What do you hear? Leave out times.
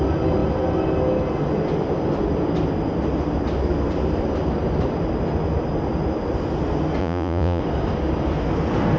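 Prague metro 81-71M train pulling out of the station.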